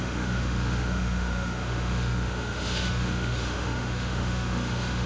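Small 9.9 hp outboard motor running steadily at low throttle, pushing a 20-foot sailboat, with the rush of water from the wake.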